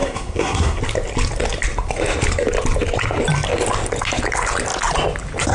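Pit bull chewing and smacking its lips: a run of irregular wet clicks and crunches.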